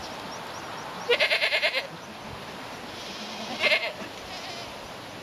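Dairy goats bleating twice: a loud, wavering bleat about a second in and a shorter one about three and a half seconds in.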